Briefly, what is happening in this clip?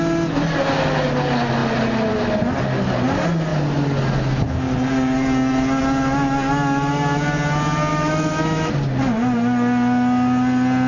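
Mazda RX-7's rotary racing engine heard from inside the cabin under race load.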